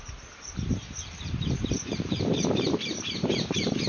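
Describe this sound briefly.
An insect chirping in steady, even pulses.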